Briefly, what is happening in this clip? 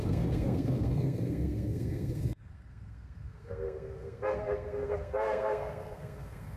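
Red Tait carriages rolling past with a steady rumble and wheel clatter.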